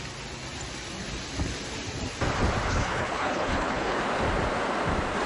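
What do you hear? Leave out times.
Heavy rain and gusting wind over open water in a squall, with wind rumbling on the microphone.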